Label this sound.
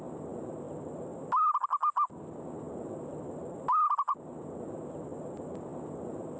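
zebra dove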